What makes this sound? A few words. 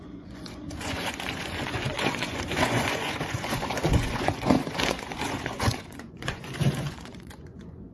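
paper wrapper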